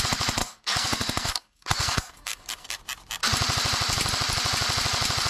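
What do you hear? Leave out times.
Airsoft M4-style rifle firing on full auto.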